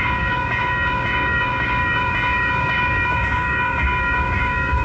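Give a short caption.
Railroad grade-crossing warning bell ringing steadily in a rapid, even rhythm with the gates down, signalling an approaching train. A low rumble runs underneath.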